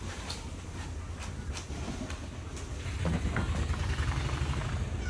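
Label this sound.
boat engine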